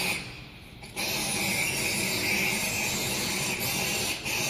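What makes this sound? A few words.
barn owl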